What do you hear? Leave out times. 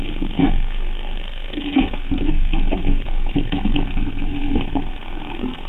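Rowing sounds from a Hudson single scull under way: the sliding seat rolling and the oars knocking in their oarlocks, swelling and falling in a steady repeating rhythm with each stroke, over a low steady hum.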